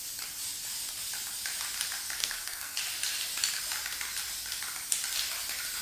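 Dupli-Color aerosol spray paint can spraying in one continuous hissing pass, flickering slightly as it sweeps, and stopping near the end.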